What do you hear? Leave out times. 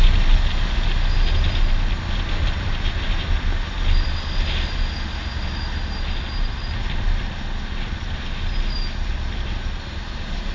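Wind rushing over a helmet-mounted microphone with the low running of a Suzuki V-Strom 650's V-twin engine underneath, riding at city-traffic speed.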